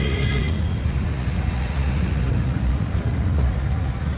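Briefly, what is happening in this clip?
Steady road-traffic rumble of passing cars and two-wheelers on a wet street, with three short flat-pitched horn beeps.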